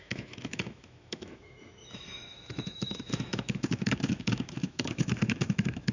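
Rapid, irregular clicks and taps close to the microphone, sparse at first and then denser and louder from about halfway through. A faint high steady tone sounds for about a second a little after one and a half seconds in.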